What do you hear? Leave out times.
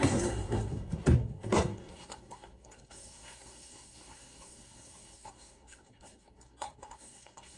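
Handling noise at a steel work counter.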